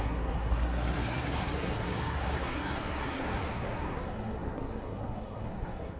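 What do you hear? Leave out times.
A camouflaged Mazda SKYACTIV test sedan driving past on a track.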